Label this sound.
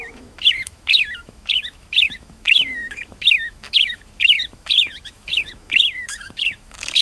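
budgerigar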